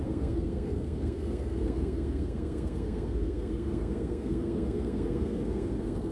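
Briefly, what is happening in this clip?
Cabin noise of a Boeing 737 landing.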